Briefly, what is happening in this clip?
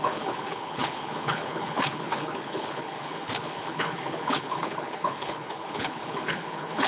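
Vertical sachet packing machine running.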